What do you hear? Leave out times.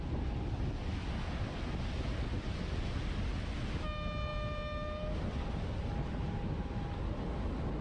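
Tour boat running under way: steady engine drone and rushing water along the hull.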